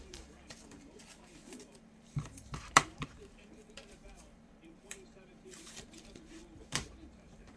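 Trading cards and their packaging being handled on a table: a few sharp clicks and taps, the loudest about halfway through, with a brief rustle of card stock near the end.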